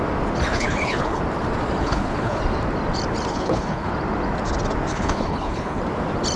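Steady open-air wind and water noise on a river, with faint high chirps now and then and one sharp click a little under three and a half seconds in.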